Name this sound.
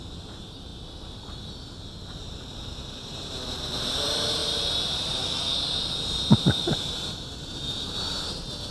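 quadcopter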